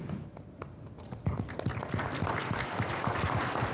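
Audience applause: it starts about one and a half seconds in with many overlapping hand claps and keeps going.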